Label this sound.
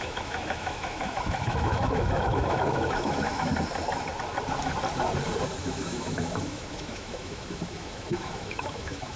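scuba bubbles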